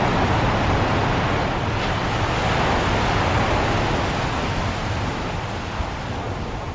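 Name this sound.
foghorn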